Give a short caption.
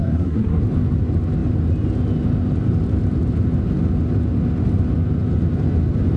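Jet airliner's engines running while it taxis, heard inside the cabin: a steady low rumble with a constant hum.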